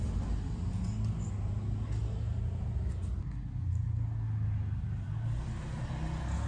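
Steady low rumble, with a few faint light clicks now and then.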